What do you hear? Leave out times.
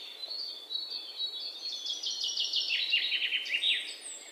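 Sunbirds calling: a run of fast, high-pitched trills of rapidly repeated notes, each trill falling in pitch, several in a row.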